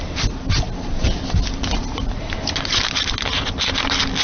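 Folded paper packet rustling and crinkling in the hands as it is handled and opened, with scattered small ticks that grow busier in the second half.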